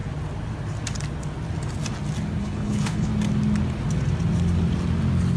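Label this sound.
wiring hands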